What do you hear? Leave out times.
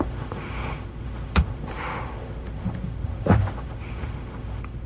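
A man exhaling smoke in a few soft breathy puffs, among scattered light clicks and taps over a low steady hum.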